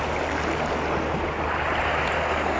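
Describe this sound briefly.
Small sea waves washing steadily against a rocky shoreline.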